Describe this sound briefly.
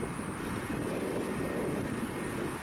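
McDonnell Douglas MD-80 airliner's tail-mounted Pratt & Whitney JT8D jet engines during the landing rollout.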